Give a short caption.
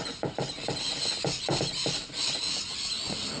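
Dry paydirt gravel rattling in a stainless steel mesh sieve as it is shaken over a plastic gold pan.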